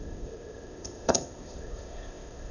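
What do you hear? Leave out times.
A few sparse, faint clicks of a computer keyboard being typed on.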